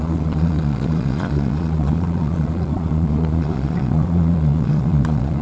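Steady low rumble with a faint hum, like a distant motor, and two faint clicks from cats eating out of plastic dishes.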